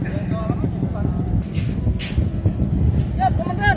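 Small motor scooter engine running at low speed as it pulls away, a steady low rumble, with brief voices over it.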